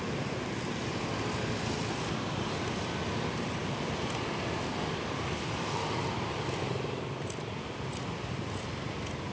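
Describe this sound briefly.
Steady street traffic of motorbikes and cars.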